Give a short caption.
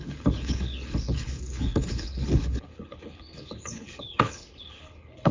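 Long, thin wooden rolling pin rolling dough out on a round wooden board.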